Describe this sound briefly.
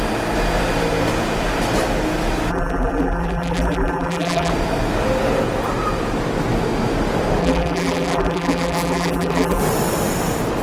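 New York City subway train noise at a station platform.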